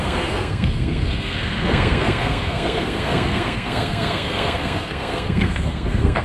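Wind rushing over a pole-mounted action camera's microphone while a snowboard slides and carves through snow. The rushing noise swells and eases, with a few light knocks.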